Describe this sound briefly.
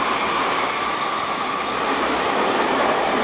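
Seibu 20000 series electric train passing through the station at speed without stopping.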